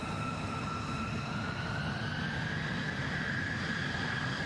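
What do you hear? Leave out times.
Jet engines of a B-2 Spirit stealth bomber running on the ground: a steady high whine over a rushing noise.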